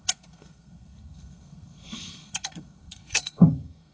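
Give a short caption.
Scattered metallic clicks and clinks, with a couple of dull knocks.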